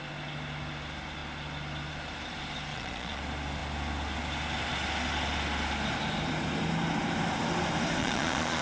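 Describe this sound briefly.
Class 150 Sprinter diesel multiple unit running on its diesel engines as it comes along the platform.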